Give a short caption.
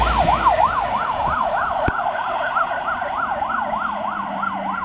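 Fire engine's siren sounding as the truck drives past: a fast warbling yelp.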